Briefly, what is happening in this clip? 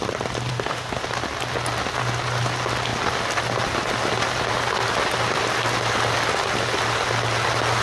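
Rain falling on a tarp shelter.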